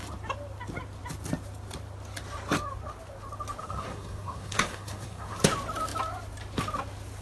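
Hens clucking in short bursts, with scattered sharp clicks and knocks as a wire-mesh aviary door is unlatched and swung open.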